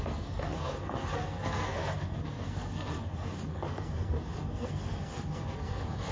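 Fabric rustling and rubbing as the prop's arm is worked into a jacket sleeve, with a few light clicks of handling.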